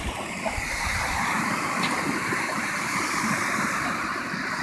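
Steady wash of ocean surf breaking and running up the beach, with a few low rumbles on the microphone in the first second and a half.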